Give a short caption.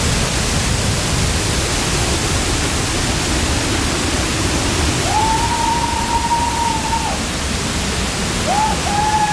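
Tahquamenon Falls roaring steadily as it pours over the ledge, heard close up from behind the falling water.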